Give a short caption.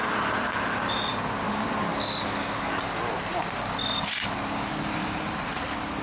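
Crickets chirping: a continuous high trill with slower separate chirps just beneath it. A few sharp clicks cut in.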